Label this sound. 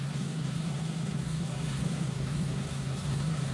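small engine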